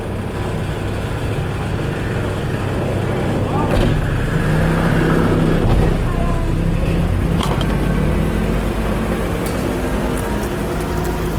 Jinlun Station, Taimali Township - In the square
In the square in front of the station, Small village, Traffic Sound, Many people gathered in the evening outside the station square
Zoom H2n MS +XY